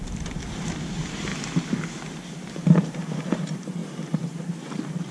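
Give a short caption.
Thule Tepui fold-out rooftop tent flipped open by pulling on its ladder.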